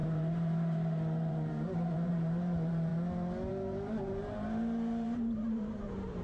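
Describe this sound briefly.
Drift car's engine heard from inside the cabin, held at high, steady revs through a drift with tyres squealing.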